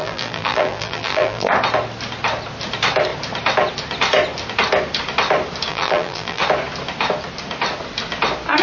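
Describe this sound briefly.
Leach-style treadle potter's wheel kept spinning by steady foot pumping.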